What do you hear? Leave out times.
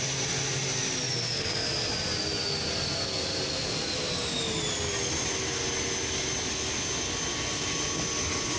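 Vertical machining center's direct-drive spindle running at about 8,000 RPM with a high, steady whine and a low hum.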